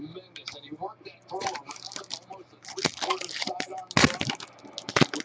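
Trading cards being handled and flipped through by hand, a run of crisp snaps and rustles, loudest about two and a half, three and a half and four and a half seconds in.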